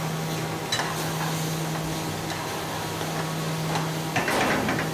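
Metal ladle stirring daal mash in a frying pan over a high gas flame: the food sizzles while the ladle scrapes and knocks on the pan, with sharper clinks about a second in and again near the end. A steady low hum runs underneath.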